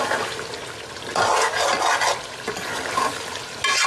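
Metal spoon stirring and scraping chicken and masala around an aluminium pot over a low sizzle of frying on high flame. There are a few scraping strokes, the loudest near the end with a brief metallic ring.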